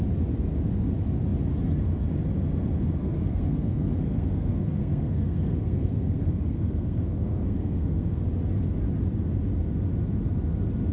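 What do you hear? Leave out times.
Airbus A320 cabin noise heard from a window seat over the wing on approach: a loud, steady rumble of airflow and engines, with a faint steady hum above it.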